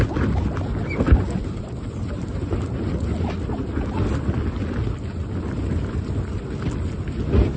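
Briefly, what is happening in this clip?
Guinea pigs chewing fresh grass: quick crunchy chewing with the rustle of grass blades being pulled and tugged.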